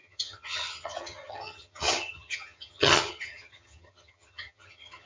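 Wet eating sounds of people eating rice and curry with their hands: fingers squishing and mixing rice, lips smacking and chewing. Short scattered sounds, with two louder ones about two and three seconds in.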